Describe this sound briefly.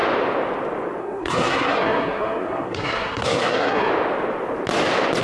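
Jorge Solar firework battery, a 25-shot cake of 30 mm gold-palm shells, firing in sequence.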